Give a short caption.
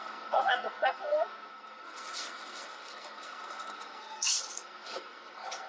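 Metal ladles scraping in steel topping pans and candy pieces dropping into a stainless-steel mixing bowl, in short scattered rattles and clinks, over a steady high hum.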